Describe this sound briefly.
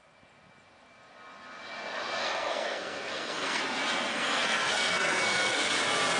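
Boeing 737-900 jet's CFM56 turbofan engines at takeoff thrust as it climbs out and passes close overhead.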